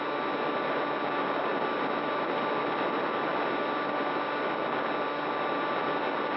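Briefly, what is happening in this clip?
RC model plane's motor and propeller whining steadily in flight, recorded by a camera on board, with wind noise rushing past.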